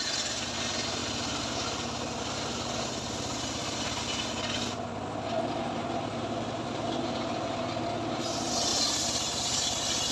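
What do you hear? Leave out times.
Homemade bench circular saw ripping a mahogany slab lengthwise. There are three long cuts.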